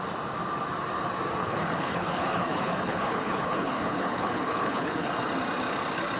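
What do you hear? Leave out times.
Articulated tram passing on street track.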